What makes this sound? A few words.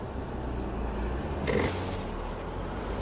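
car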